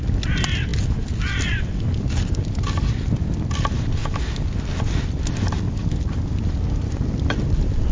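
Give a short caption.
Kitchen knife cutting an onion on a wooden cutting board: irregular light taps and clicks of the blade against the wood.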